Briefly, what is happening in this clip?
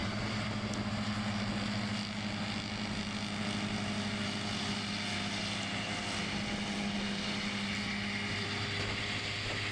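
New Holland TM165 tractor's six-cylinder diesel engine running at a steady drone under load while pulling a mower through grass for silage.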